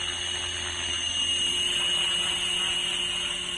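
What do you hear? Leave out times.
Electric Tarot 450 Sport RC helicopter in flight: a steady high-pitched whine from its motor and drive gears over the rush of the rotor blades, swelling and fading as it passes near and moves away.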